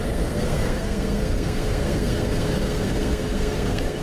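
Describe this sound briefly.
Motorcycle cruising at speed: wind rushing over a helmet-mounted microphone with the engine running steadily underneath.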